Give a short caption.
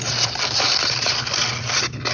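Folded origami paper being handled and fitted together, crinkling and rustling with many small creasing clicks.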